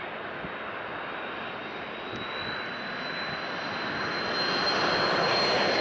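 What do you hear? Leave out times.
McDonnell Douglas MD-82 jet airliner on landing approach passing low overhead.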